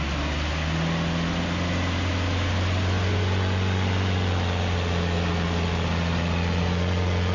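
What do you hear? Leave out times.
Off-road 4x4's engine under heavy load as it drives through deep bog mud.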